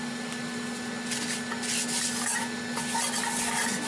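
A paper towel rubbing around the inside of a nonstick frying pan, with a run of dry wiping scrapes from about one and a half seconds in, over a steady background hum.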